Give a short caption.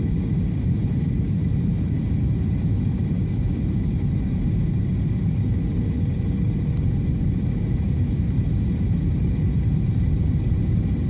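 Cabin noise of a Boeing 737-800 on final approach, heard beside its CFM56-7B turbofan.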